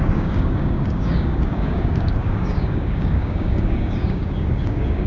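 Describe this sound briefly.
Outdoor ambience of a steady low rumble.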